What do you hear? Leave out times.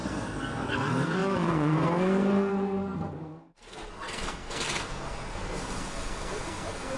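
Rally car engine on the track revving up and down through a corner.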